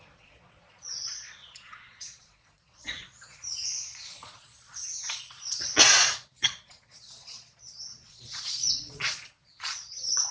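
Baby macaque crying: a string of short, high-pitched squeaky distress cries, the loudest about six seconds in.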